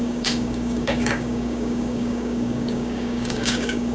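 A few short, light clicks and rustles of small parts being handled as Teflon tape is wrapped onto brass pipe-fitting threads, over a steady low background hum.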